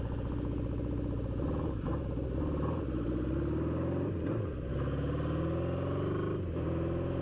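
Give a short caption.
Honda CB750 cafe racer's air-cooled inline-four engine running while the bike is ridden, heard from the handlebars. Its pitch climbs and drops several times as the bike speeds up and changes gear.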